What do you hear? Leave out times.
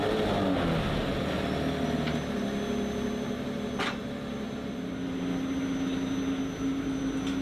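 The Mercedes-Benz F200 Imagination's 6-litre V12 running at low speed.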